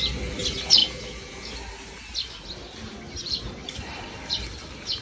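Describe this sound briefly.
Background birds chirping: many short, high chirps repeating throughout.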